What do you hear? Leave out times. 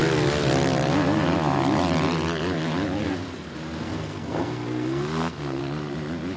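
Several motocross bikes' engines revving as they ride past, their pitch rising and falling with throttle and gear changes and overlapping one another.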